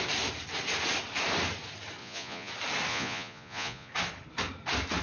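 Irregular knocks and rustling of things being handled, the loudest knock about a second in.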